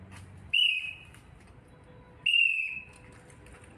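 A hand whistle blown in two short, sharp blasts, a little under two seconds apart, each holding one steady high note. They are the trainer's drill commands.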